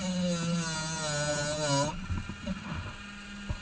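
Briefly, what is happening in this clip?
Handheld rotary tool with a felt polishing wheel running against a small part, its high whine wavering and sagging in pitch over a low motor hum.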